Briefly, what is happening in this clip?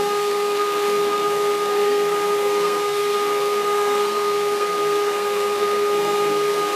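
Upright vacuum cleaner running steadily with a constant whine, its hose wand in use.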